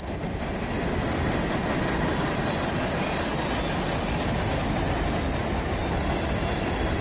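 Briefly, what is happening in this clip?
Freight cars rolling past steadily, steel wheels running on the rails.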